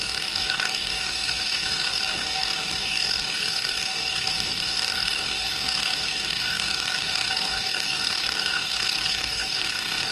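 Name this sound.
hard drive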